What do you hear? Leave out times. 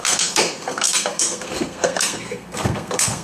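Empty plastic water bottle crackling and clattering on a hardwood floor as a puppy bites, paws and pounces on it, in bursts of rapid clicks with short pauses between.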